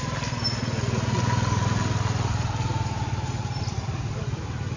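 A motor vehicle's engine running close by, a low, steady pulsing hum that swells about two seconds in and then eases off.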